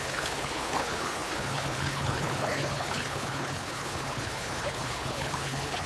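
River water rushing over shallow rapids, a steady babbling noise.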